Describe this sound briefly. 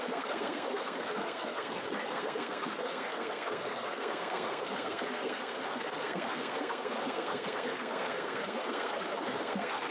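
Stream water running steadily, a dense rushing noise.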